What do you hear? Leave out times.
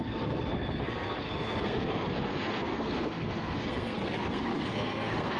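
Twin jet engines of an American Eagle Embraer E-Jet regional airliner at takeoff thrust as it climbs out: a loud, steady rumbling roar.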